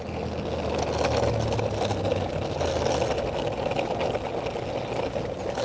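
Steady rumbling road noise of wheels rolling over asphalt.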